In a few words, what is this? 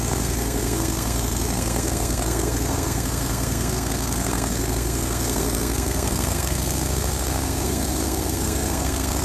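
radial engine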